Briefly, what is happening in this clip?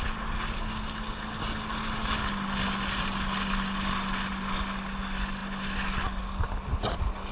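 Jet ski engine droning steadily while towing a biscuit tube, over rushing water and wind buffeting the microphone.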